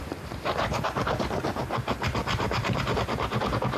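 The scratch-off coating of a paper lottery scratch card being scratched away in rapid, short, repeated strokes, getting going about half a second in.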